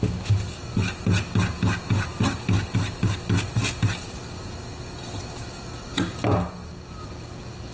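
A quick series of light knocks, about three a second for some four seconds, then two more near the end, from hand work on an old chainsaw's gas tank being patched with JB Weld epoxy.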